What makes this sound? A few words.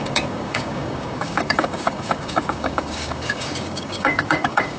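cordless drill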